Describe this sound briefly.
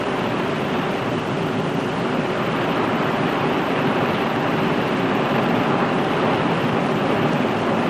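Ramjet engine of the Burya cruise missile's sustainer stage running on a ground fire-test stand: a steady rushing noise with a faint hum beneath.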